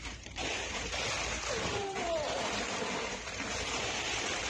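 Plastic garment bags rustling and crinkling as they are handled, in several soft swishes. About two seconds in there is a brief falling vocal sound from a young child.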